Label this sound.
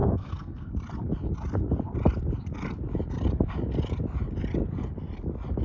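horse hooves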